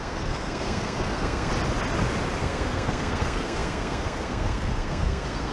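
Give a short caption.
Rushing river rapids, with whitewater waves splashing around a canoe's bow.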